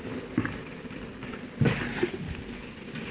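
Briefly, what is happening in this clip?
Steel hand trowel working wet concrete in a round umbrella-base mould.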